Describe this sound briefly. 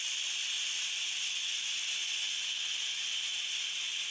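Pressure cooker venting its steam through the lid valve.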